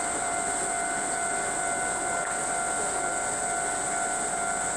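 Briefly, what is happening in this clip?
Kintetsu express train of 1230-series cars running slowly round a curve into the station: a steady running noise with a constant whine held at one pitch.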